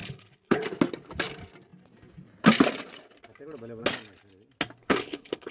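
Sticks smashing the metal pots and drums of an illicit liquor still: a series of sharp, irregular crashing blows, the loudest about three seconds in.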